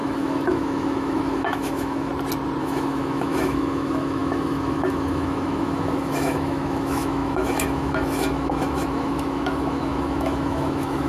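A wooden spatula scraping thick masala out of a metal pan onto rice in a steel pot, with scattered clicks and knocks of the spatula against the pan, several close together about seven to eight seconds in. A steady low hum runs underneath.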